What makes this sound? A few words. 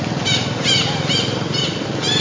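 animal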